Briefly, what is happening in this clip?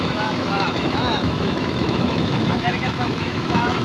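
Motorcycle engine running at a steady road speed while riding, with road noise under it and voices calling out over it now and then.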